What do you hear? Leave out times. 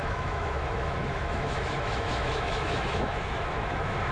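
Wind noise buffeting a racing bicycle's camera microphone at speed, over a steady hum from the moving bike.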